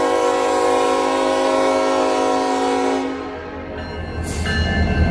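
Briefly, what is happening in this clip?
Horn of Union Pacific 1943, an EMD SD70ACe diesel locomotive, blowing three long blasts as the train approaches along a street.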